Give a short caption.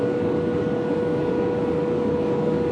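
Airbus A320 passenger-cabin noise in flight: a steady drone of engines and rushing air, with a constant hum running through it.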